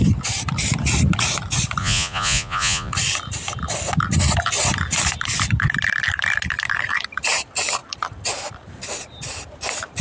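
Aerosol spray-paint can hissing in short, rapid bursts, about three or four a second, as green paint is sprayed onto a cast-iron tractor wheel weight.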